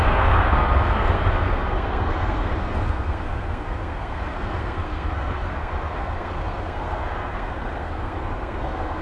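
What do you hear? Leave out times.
Jet airliner passing.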